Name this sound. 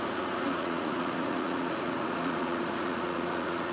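diesel locomotive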